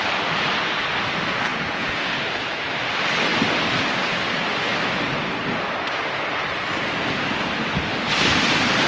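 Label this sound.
surf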